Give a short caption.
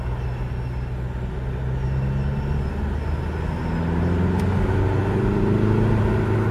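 2004 VW Passat 1.9 PD TDI diesel running on the move, heard from inside the cabin with the windows down.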